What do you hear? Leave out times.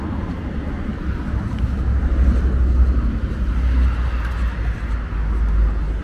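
Road traffic on the adjacent city street.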